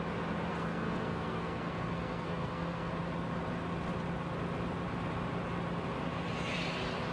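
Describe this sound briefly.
Porsche engine drone and tyre roar heard from inside the cabin at steady motorway cruising speed.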